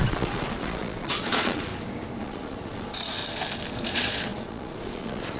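Dry rice koji grains poured into a glass bowl on a kitchen scale: a dense, crackling rattle of grains hitting glass, starting a little past the middle and lasting about a second and a half, after a few soft knocks of handling.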